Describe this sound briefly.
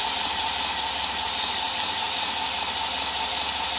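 Belt grinder running with a steady hiss and whine while a knife's pocket clip is held against the belt.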